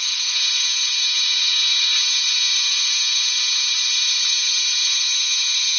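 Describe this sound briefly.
Central Machinery benchtop lathe, converted to stepper-motor feed, running and turning a metal rod: a steady whine of motor and drive.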